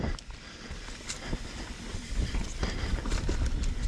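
Mountain bike riding down a dirt singletrack: low wind and tyre rumble on a chin-mounted camera's microphone, growing louder about halfway through as the bike picks up speed, with many short ticks and rattles from the bike over the rough trail.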